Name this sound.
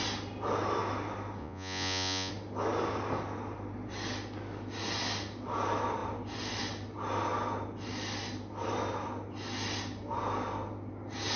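breathing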